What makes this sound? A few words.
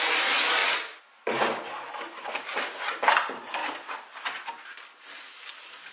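wood rubbing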